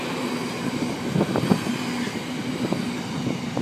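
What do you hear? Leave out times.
A British Rail Class 66 diesel-electric freight locomotive.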